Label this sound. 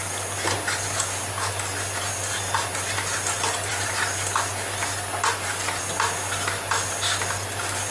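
rubber band car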